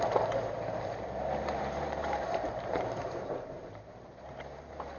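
Nissan Navara pickup's engine running under load as it climbs a muddy forest track, fading steadily as it pulls away.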